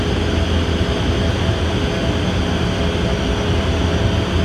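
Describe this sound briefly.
Steady running noise inside the cable-hauled BART Oakland Airport connector car as it travels along its elevated guideway. It is a constant low rumble with two steady hums.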